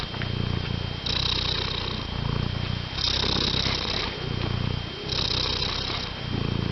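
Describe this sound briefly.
Domestic cat purring close to the microphone.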